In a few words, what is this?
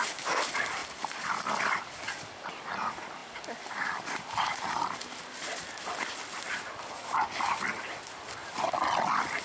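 dog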